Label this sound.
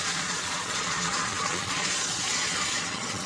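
liquid pouring into pan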